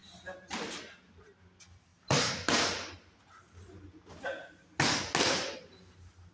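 Boxing gloves smacking into focus mitts. There is a lighter hit about a second in, then two quick pairs of sharp smacks, each pair under half a second apart, ringing briefly in a large hall.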